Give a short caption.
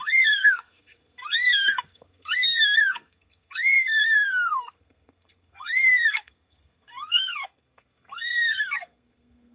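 A young kitten about ten days old crying over and over.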